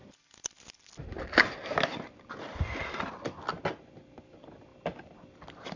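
Hands handling a cardboard toy box and the plastic-wrapped paper inserts inside it: scattered soft clicks and scrapes, with a stretch of plastic crinkling around the middle.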